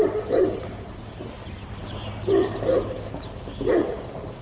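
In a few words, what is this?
puppy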